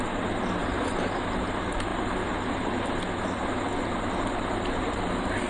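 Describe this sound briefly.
Steady rushing background noise, with a few faint clicks and smacks from eating by hand.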